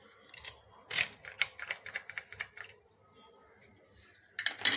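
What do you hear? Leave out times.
Onion being cut by hand with a small blade.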